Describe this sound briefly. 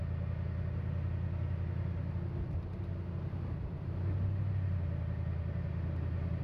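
Inside a truck's cabin while driving on a wet highway: a loud, steady low drone of engine and tyre noise over a haze of road noise.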